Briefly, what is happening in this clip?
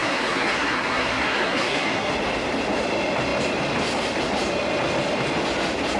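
A short horn blast from a JR DD51 diesel-hydraulic locomotive.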